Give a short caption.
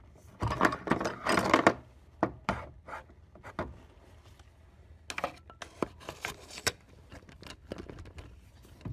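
Hand tools and engine parts being handled during a spark plug change: scattered clicks and knocks.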